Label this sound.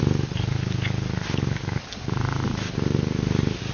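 cat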